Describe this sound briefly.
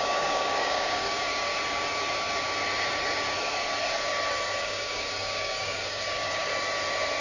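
Hairdryer running steadily, a high motor whine over the rush of blown air, drying out a water-soaked boiler flow sensor.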